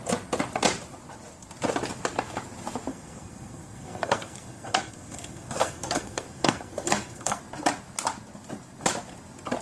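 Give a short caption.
Irregular crunching and crackling clicks of a plastic bottle being chewed and pushed about by a Labrador puppy, coming in uneven clusters with short gaps.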